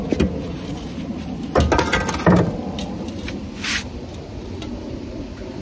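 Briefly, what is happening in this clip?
Shovel knocking against a wheelbarrow and scraping through sand.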